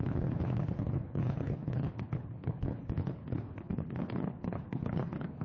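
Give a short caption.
Fireworks display.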